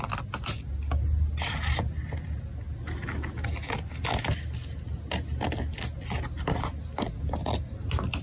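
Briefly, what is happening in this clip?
Scissors snipping around paper leaf stickers: irregular sharp snips, with a few longer stretches of paper rustling as the sheet is handled.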